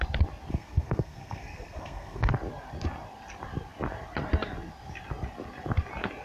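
Scattered sharp clicks and knocks at irregular intervals, the loudest about two and a half seconds in, over a faint steady hum.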